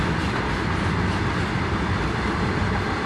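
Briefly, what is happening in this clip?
Freight train of BCNA covered wagons rolling past on the rails.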